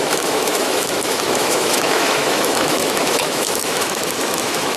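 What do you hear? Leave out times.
Square slices of sausage sizzling and spitting in a mess-tin frying pan on a gas camping stove: a steady frying hiss with occasional sharp pops.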